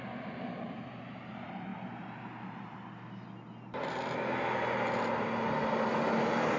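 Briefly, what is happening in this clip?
Land Rover Defender's 5.0-litre supercharged V8 driving by.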